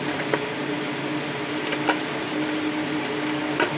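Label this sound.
nut driver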